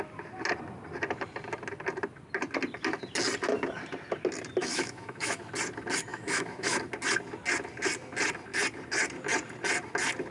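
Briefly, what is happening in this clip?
Screwdriver ratchet clicking as long T25 Torx screws are driven in to fasten a tail light assembly.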